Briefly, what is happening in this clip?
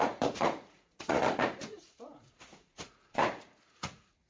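Plastic air-pillow packing cushions bursting under stamping feet: over a dozen sharp, loud pops in an irregular series, some in quick pairs, like gunshots.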